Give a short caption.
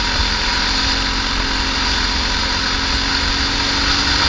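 Briggs & Stratton LO206 single-cylinder four-stroke kart engine running at racing speed.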